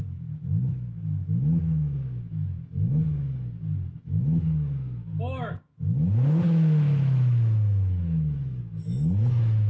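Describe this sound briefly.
2019 Suzuki Jimny engine revved repeatedly through a newly fitted Greddy Xcross dual-exit exhaust with mid and rear mufflers. About a dozen quick throttle blips each rise sharply and fall back toward idle.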